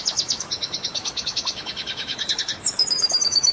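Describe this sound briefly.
Red siskin singing: a long run of rapid twittering trills and buzzy phrases broken by short pauses, over a steady background hiss.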